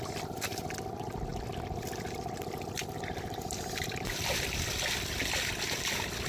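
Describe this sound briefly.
Thin water trickling over wet mud, with many scattered small clicks and little splashes.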